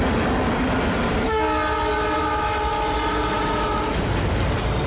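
Train running along the track, its wheels and engine a steady rumble; about one and a half seconds in, its horn sounds one long blast of several notes together, lasting about two and a half seconds.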